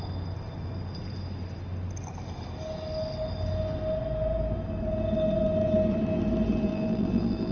open improvisation session at Teufelsberg on a fine winter day with Patrick, Natasha, Dusan, Luisa and John